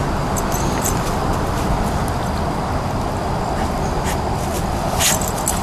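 Footsteps and paws rustling and crunching in dry leaf litter and twigs on the woodland floor: a few light crackles, then a louder crunch about four and a half seconds in.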